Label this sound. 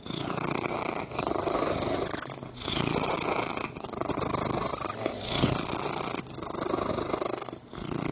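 cat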